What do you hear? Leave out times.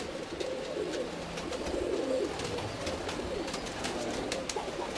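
Many domestic pigeons cooing together in a loft, a continuous overlapping murmur of coos, with scattered sharp clicks.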